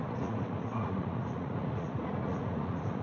Wetland in Bogota, this place three fundamental sounds like the wind, tree leaves and traffic. We can hear also some sound signs like hanging bells, bus brake, cars hitting the floor (metalik sound when the car jumps) a truck horn. Also for some sound marks, we can hear a few voices and birds
Región Andina, Colombia, 16 May